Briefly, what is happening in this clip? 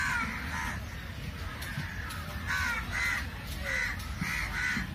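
Birds calling: a run of short repeated calls, several close together at times, through the whole stretch, over a low steady background rumble.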